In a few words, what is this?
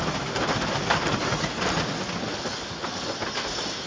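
roller coaster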